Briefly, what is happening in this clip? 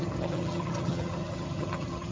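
A spoon stirring chicken and prawns in a steel pot, with a few light knocks against the pot, over a steady low mechanical hum.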